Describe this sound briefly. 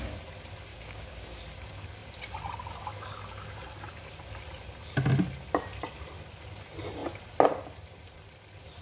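Pot of hamour fish stew sizzling and simmering on the stove, a steady low hiss, with a few clicks and knocks of kitchen utensils.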